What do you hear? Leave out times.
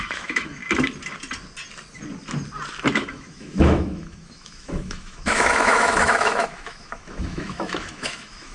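Repeated knocks, clanks and rattles of moving equipment, wooden dollies and a metal frame, being shifted about on asphalt.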